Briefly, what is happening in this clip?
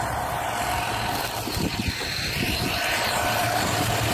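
Einhell cordless drill with a sanding disc, running against the wood of a toy rifle stock. It comes in several short stretches that cut in and out.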